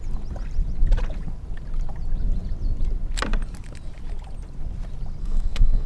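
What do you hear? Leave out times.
Water lapping and sloshing against a kayak hull, over a steady low rumble of wind on the microphone.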